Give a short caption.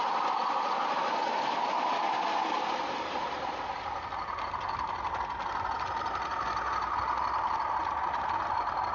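OO gauge model train running on the layout: a rake of model bulk cement tank wagons behind a model diesel locomotive, making a continuous whirring, rolling noise that swells and eases as it passes.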